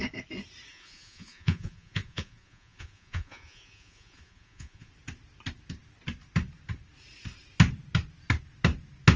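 Rolling pin knocking and thudding on a kitchen worktop while dough is rolled out: irregular knocks, louder and closer together in the last couple of seconds.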